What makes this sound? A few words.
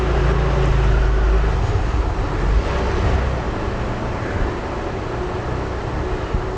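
background noise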